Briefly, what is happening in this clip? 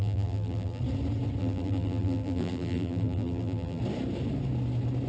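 Big-tire drag car's engine heard from inside the cockpit, running with a heavy low rumble and rising and falling revs while staging.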